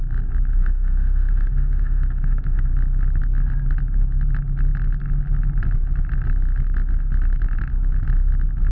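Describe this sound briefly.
Engine of an off-road vehicle running steadily while it drives along a muddy, rutted trail, a constant low drone with small rises and falls in pitch.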